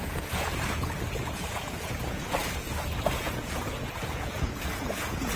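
X-Yachts X5⁶ sailing yacht moving under sail: wind buffets the microphone with a steady low rumble, over irregular splashing and hiss of water along the hull.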